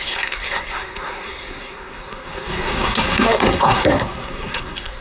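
Kayak paddling: the paddle splashing through the water, busiest about two and a half seconds in, with a sharp knock about three and a half seconds in.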